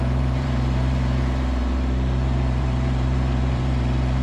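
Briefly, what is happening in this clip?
Kubota BX23S compact tractor's three-cylinder diesel engine running steadily.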